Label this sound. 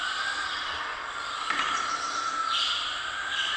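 go-kart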